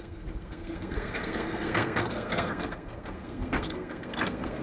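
Battery-electric 7¼-inch gauge ride-on locomotive running along the track under its electric motor and gearing, growing louder from about a second in as it approaches. Several sharp clicks come as its wheels cross rail joints and points.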